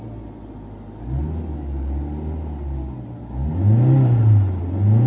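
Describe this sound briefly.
Fiat Tipo 1.4 SX i.e. single-point-injection four-cylinder engine free-revving, heard from inside the car.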